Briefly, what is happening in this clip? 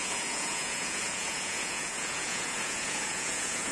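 Eurofighter Typhoon fighter jet taxiing past, its twin EJ200 turbofan engines giving a loud, steady high-pitched whine over a rushing roar.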